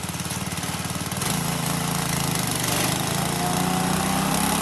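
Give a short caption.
Small single-cylinder 6.5 HP engine driving a multifunction chopper-grinder.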